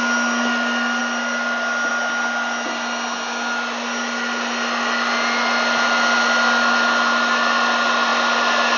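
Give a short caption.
Herz Planon Tape hot-air overlap welding machine running: its hot-air blower gives a steady hiss, with a constant high tone and a low hum underneath.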